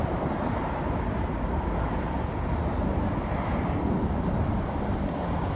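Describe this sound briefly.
Steady road traffic noise, a continuous low rumble of passing vehicles.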